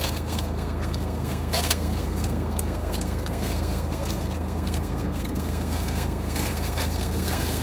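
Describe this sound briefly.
Eating and drinking inside a car: small clicks and rustles over a steady low hum.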